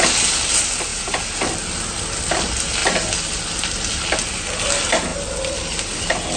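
Pink silicone spatula stirring fried okra and potatoes in a black kadai as the gram flour and spice powders are mixed through, over a soft sizzle from the hot pan. The spatula strokes scrape against the pan about every half second to a second.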